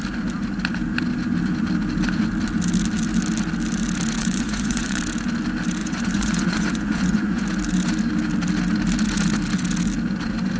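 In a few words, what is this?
car engine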